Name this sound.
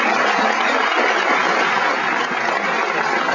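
crowd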